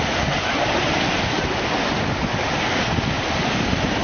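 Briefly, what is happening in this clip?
Small sea waves breaking and washing up onto a sandy shore, with strong wind buffeting the microphone.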